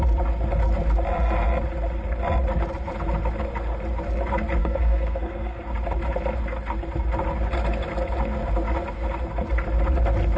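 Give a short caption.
Wind buffeting the microphone of a camera mounted on a Nacra F18 sailing catamaran moving fast under gennaker, with water rushing past the hulls. The rumble is continuous.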